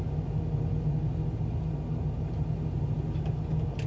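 Truck engine running steadily, a low even rumble with no change in speed.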